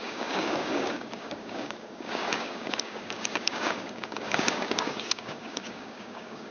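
Rustling and scuffing on a shaggy carpet in several short bouts with small scattered clicks, as a baby ferret moves about and is handled and picked up by hand.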